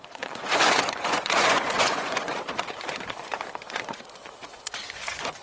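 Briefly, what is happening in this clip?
Split-wood campfire crackling and popping.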